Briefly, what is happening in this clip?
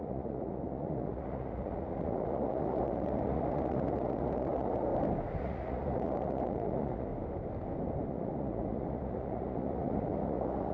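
Wind rushing and buffeting over the onboard camera of a radio-controlled MDM-1 Fox model glider in flight.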